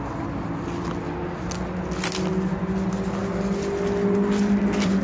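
An engine's steady hum drawing nearer, growing louder throughout, with a few sharp clicks over it.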